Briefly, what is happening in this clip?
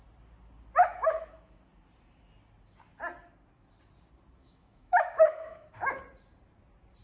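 German Shepherd dogs barking in play.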